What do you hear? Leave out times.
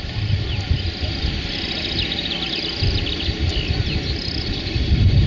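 Birds chirping and singing, with uneven gusts of wind rumbling on the microphone.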